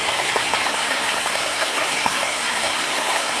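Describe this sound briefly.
Milk and grated carrots boiling hard in a pan: a steady crackling, popping bubbling.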